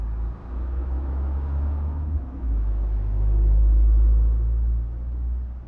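Low rumble of a passing vehicle, swelling to its loudest about three to four seconds in and then easing off.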